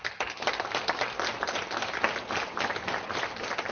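Audience applauding, breaking out suddenly just after the start into dense, steady clapping.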